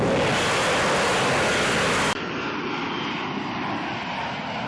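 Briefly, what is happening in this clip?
F-35B Lightning II's single Pratt & Whitney F135 jet engine running at high power through a short takeoff and climb-out.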